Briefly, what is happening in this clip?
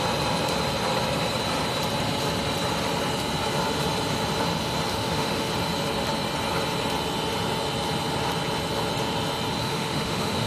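Three-screw cast stretch film production line running: a steady machine drone with several constant whining tones, unchanging throughout.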